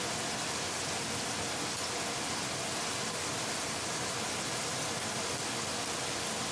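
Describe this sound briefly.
Chicken wings frying in hot oil.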